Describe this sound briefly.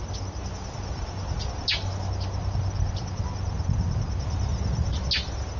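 Steady high trilling of insects.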